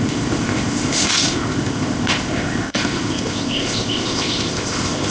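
Open wood fire burning under a pot of heating water: a steady low rush with two sharp crackling pops about a second apart, the first much the louder.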